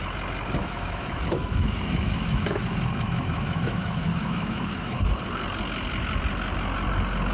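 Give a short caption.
A 6.0 Power Stroke V8 diesel idling steadily.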